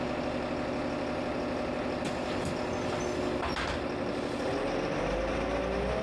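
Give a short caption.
Solaris Urbino 15 city bus heard from inside, its diesel engine and drivetrain running steadily.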